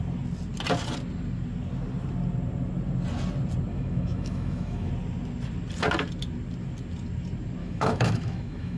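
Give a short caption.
Metal grilling tongs clinking against a charcoal grill's wire grate and an aluminium foil pan as chicken is lifted and set down: a handful of sharp, separate clinks.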